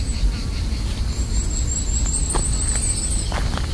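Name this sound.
footsteps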